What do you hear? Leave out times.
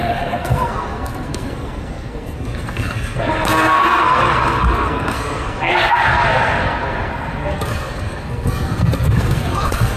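Badminton doubles rally: repeated sharp racket strikes on the shuttlecock and quick footfalls on the court, in a large sports hall.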